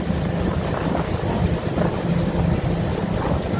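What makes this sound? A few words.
ferry engine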